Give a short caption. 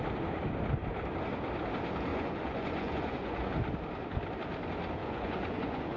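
Indian Railways passenger train, an electric locomotive hauling a long rake of coaches, running past with the steady noise of its wheels on the rails.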